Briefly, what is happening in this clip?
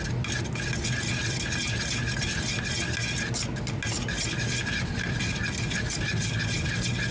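A wooden stick stirring oil-based polyurethane in a metal can, scraping and swishing steadily.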